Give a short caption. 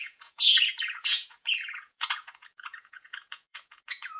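Budgerigars chattering: a continuous run of warbling chirps broken by short, sharp squawks.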